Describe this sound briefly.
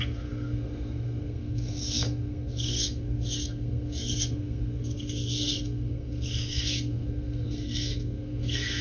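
Double-edge safety razor with a Gillette Silver Blue blade scraping through lathered two-day stubble on the neck.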